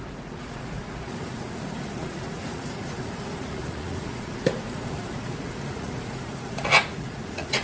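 Braising liquid of small fish simmering and sizzling in a metal wok with a steady hiss, the sauce reducing down to dry. A few sharp clicks cut through it, the loudest about six and a half seconds in.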